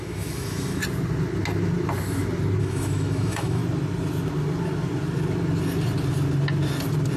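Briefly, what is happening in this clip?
Scattered sharp metallic clicks and knocks from a hand working the miter saw's bevel adjustment and lock bolt, at irregular intervals over a steady low rumble.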